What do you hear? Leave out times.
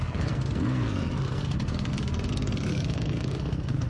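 Motorcycle engine held at high revs through a burnout, the rear tyre spinning on the tarmac.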